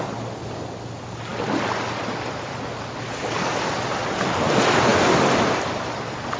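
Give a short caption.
Ocean surf.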